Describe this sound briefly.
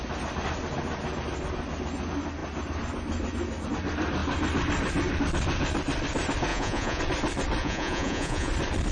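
Steam train running along the track.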